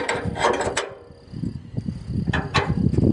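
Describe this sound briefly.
Socket ratchet wrench clicking in several short bursts with pauses, tightening the fuel tank strap bolts.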